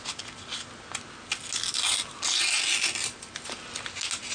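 Blue tape being peeled off a silver parts bag: scattered small crackles, then a longer ripping rasp about two seconds in that lasts about a second.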